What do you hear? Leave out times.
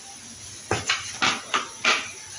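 A quick run of about five sharp clicks and knocks.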